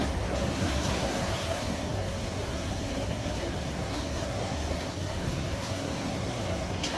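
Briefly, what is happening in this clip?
Fishing boat's engine and deck machinery running with a steady drone, with a few sharp metal clanks and knocks as gear is worked on the steel sorting table.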